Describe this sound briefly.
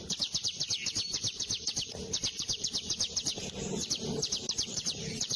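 Ciblek gunung, a prinia, singing a long, continuous rolling trill.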